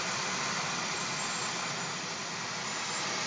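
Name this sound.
wind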